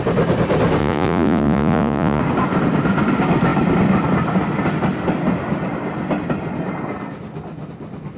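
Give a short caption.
LSWR T3 4-4-0 steam locomotive No. 563 working hard with its coaches, its exhaust beats growing louder as it approaches.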